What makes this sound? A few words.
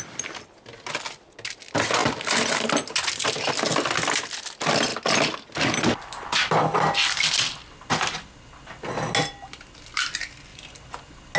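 dishes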